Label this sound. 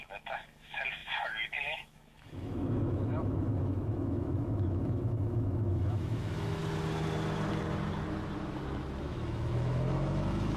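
car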